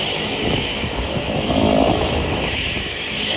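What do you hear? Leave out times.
Piper J3 Cub light aircraft's piston engine and propeller running at takeoff power through the takeoff roll and lift-off, a steady drone.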